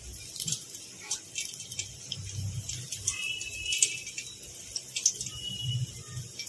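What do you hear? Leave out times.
Hot oil sizzling and crackling in a kadai as methi gota, fenugreek and gram-flour batter fritters, deep-fry, with irregular sharp spits and pops over a steady hiss.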